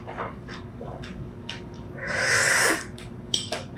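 Close-miked chewing of a mouthful of granadilla pulp, its hard seeds crunching in short sharp clicks. Just past halfway comes a loud breathy rush of air from the mouth lasting under a second, then a few more sharp clicks.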